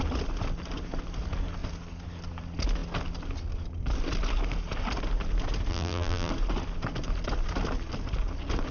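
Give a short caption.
Mountain bike riding fast down a rough forest dirt trail: a steady low rumble of wind on the microphone, with continual clatter and knocks as the tyres and bike run over dirt, roots and rocks.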